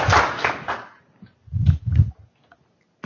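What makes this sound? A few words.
applause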